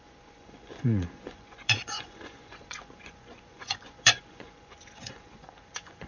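Metal spoon and chopsticks clinking against a plate while scooping crumbled ground meat: a handful of separate sharp clinks, the loudest a little past halfway.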